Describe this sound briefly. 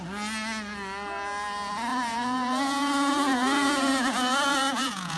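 A two-stroke chainsaw engine in an RC powerboat runs at high speed.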